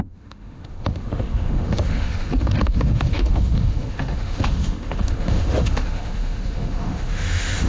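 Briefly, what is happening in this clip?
Steady low rumble of wind buffeting an action camera's microphone on an open boat, with scattered knocks from handling.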